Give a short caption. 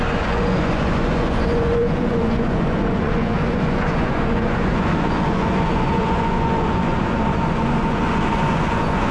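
CAT 740B articulated haul truck's diesel engine running steadily, with a constant whine over the engine noise.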